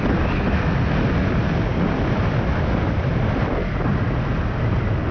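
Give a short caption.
Motorcycle engine running under way, its revs rising and falling as it accelerates and eases off.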